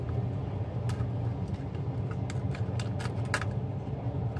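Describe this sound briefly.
Irregular sharp clicks and cracks as a raw crab is cleaned by hand, its shell pulled apart and the pieces handled, over a steady low hum.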